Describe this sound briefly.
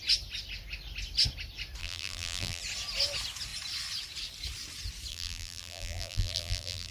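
Many small birds chirping in a dense, continuous twitter.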